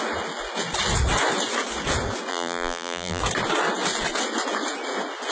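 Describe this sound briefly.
A dog scrabbling and rustling as it hunts a rat: irregular scratching and scuffling.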